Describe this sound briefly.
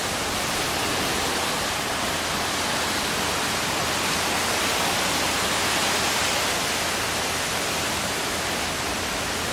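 Sea surf washing steadily onto the beach, a continuous rush that swells and eases slowly.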